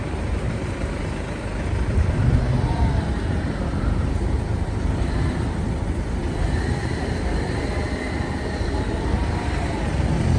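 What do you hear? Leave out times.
Road traffic: cars driving past.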